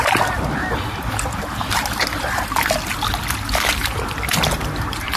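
Long-handled hoe chopping into and dragging wet mud in a shallow muddy water channel: irregular wet strikes and scrapes with splashing and sloshing water, several in quick succession.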